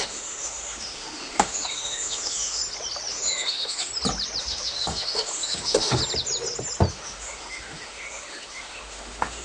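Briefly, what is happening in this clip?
A metal spoon clinking and scraping against cooking pots as chicken curry is spooned onto layered rice, with repeated sharp taps. Bursts of high, rapid chirping trills are heard behind it.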